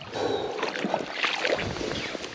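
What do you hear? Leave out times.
Splashing and sloshing of shallow river water as a trout is released by hand.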